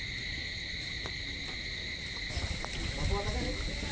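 Steady high chirring of crickets, with a couple of faint clicks and distant voices near the end.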